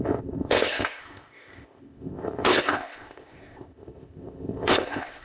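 Three gunshots from a firearm, each a sharp crack with a short decaying tail, about two seconds apart.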